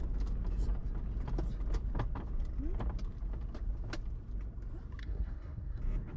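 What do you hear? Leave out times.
Toyota VX 4x4 driving over a rough sandy desert track, heard from inside the cabin.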